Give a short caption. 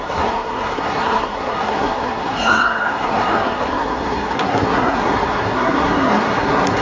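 Street traffic heard from a bicycle.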